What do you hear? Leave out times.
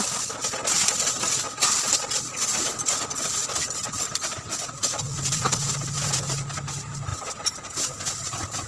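Pieces of coconut-shell charcoal clinking and rattling as they are scooped by hand into a plastic bag, with the bag rustling: a run of irregular small clicks.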